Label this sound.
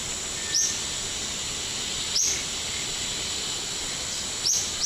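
insects and birds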